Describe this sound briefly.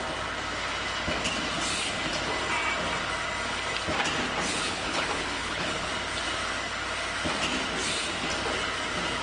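Automatic glass-vial bottling line running: a steady machine din from the conveyor and rotary turntable, with small glass vials clicking against one another and the guide rails.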